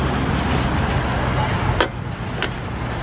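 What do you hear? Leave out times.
A metal spatula knocking against a steel wok during stir-frying.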